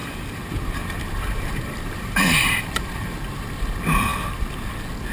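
Wind and water noise on a fishing boat at sea, heard through an action camera's microphone: a steady low hiss and rumble, with two brief louder rushes about two and a half and four seconds in.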